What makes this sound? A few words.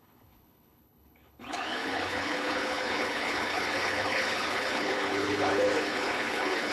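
carpet cleaner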